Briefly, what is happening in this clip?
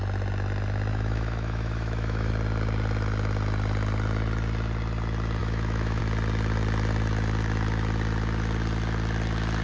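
John Deere tractor's diesel engine running steadily under load while pulling a cultivator through ploughed soil.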